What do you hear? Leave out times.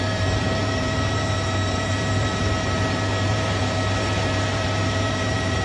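Steady low electrical hum with a faint even hiss and a few thin high tones, unchanging throughout.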